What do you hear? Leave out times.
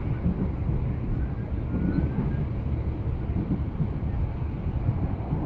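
Local passenger train running, heard from inside the carriage: a steady low rumble of the running gear on the rails.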